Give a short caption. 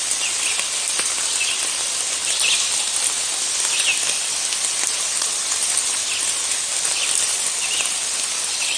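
Steady rain falling through forest leaves: an even hiss with scattered sharp ticks of single drops.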